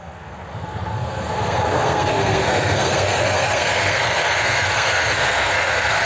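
Intercity express train hauled by an EP09 electric locomotive passing at speed: the rumble of wheels on rail and the rush of air swell over about two seconds to a loud, steady roar as the coaches go by.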